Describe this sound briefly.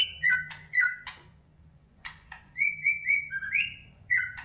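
White-rumped shama singing in loud bursts of varied, fast whistled phrases separated by short pauses.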